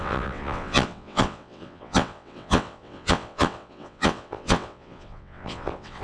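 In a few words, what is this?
pistol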